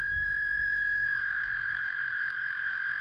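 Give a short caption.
A run of different frogs and toads calling, one after another. First a green tree frog gives quick repeated calls that bend in pitch.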